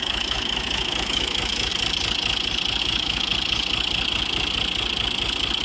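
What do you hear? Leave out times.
1989 Fiat 480 Special tractor's three-cylinder diesel engine idling steadily.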